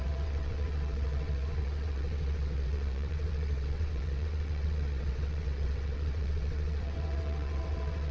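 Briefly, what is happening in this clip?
Road traffic passing a railroad crossing: a steady low rumble of cars going by, with faint held tones sounding a few times.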